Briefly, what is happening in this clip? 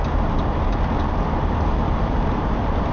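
Steady road and engine noise of a car cruising on a highway, heard from inside the cabin.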